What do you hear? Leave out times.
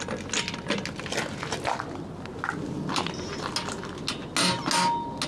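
Large click-type torque wrench, set to 400 ft-lb, worked against a semi-truck lug nut: a string of irregular metallic ratchet clicks and knocks, with short squeaks as the wrench takes the load.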